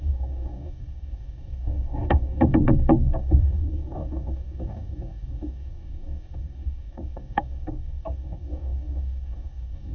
Vyzuonos, Lithuania, moaning tree
tree in a wind recorded with contact microphones